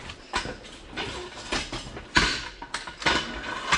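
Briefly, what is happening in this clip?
Irregular metal clanks, knocks and creaks from a hydraulic engine hoist being worked and shop tools being handled around a steel truck frame.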